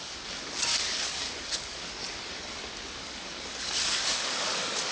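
Spade cutting into soil and dry leaves: a short crunch about a second in and a longer scrape around four seconds, over a steady rushing background noise.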